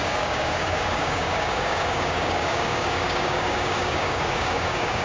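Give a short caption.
Heavy earthmoving machines' diesel engines running steadily.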